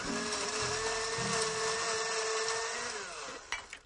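A small electric motor switched on, whirring steadily with a high whine for about three seconds, then winding down and stopping.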